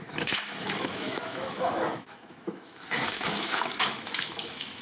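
Car tyre rolling onto a full aluminium soda can and crushing it. There is crunching and crackling, then the can bursts about three seconds in with a sharp crack and a hissing spray of fizzing soda.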